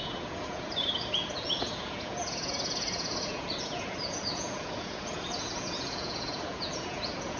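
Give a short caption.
Songbirds singing in woodland.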